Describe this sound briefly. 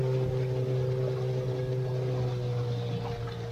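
Motor of a small river boat running steadily underway, with water rushing along the hull.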